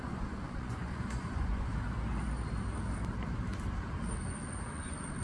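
Steady outdoor background rumble, strongest in the low end, with a faint, thin, high-pitched tone heard twice in the second half.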